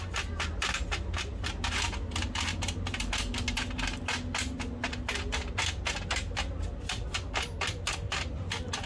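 Rapid, irregular metallic clicking and tapping, several clicks a second, as a screwdriver works against the thin sheet-steel plate and lever brackets of a mechanical bathroom scale.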